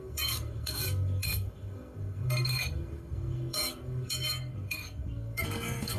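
Metal spoon clinking and scraping against a ceramic bowl as rice is scooped up, a sharp clink about every half second.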